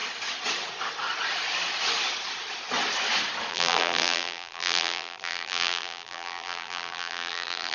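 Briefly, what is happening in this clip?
RC car running in bursts: a rush of noise that swells and fades over and over.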